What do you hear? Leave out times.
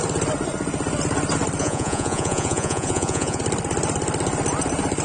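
Small ATV (quad bike) engine running steadily while the quad is ridden along, heard close up from the handlebars.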